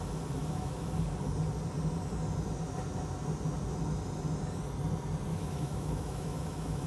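Hot air rework station blowing steadily, an even rush of air with a low hum, as its nozzle heats a small surface-mount part to desolder it. A faint high whine dips in pitch and comes back up between about one and a half and four and a half seconds in.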